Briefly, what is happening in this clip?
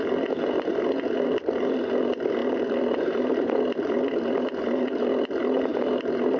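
Steady wind and tyre-on-pavement noise from a bike-mounted camera on a moving bicycle, with scattered faint clicks and rattles from the bike.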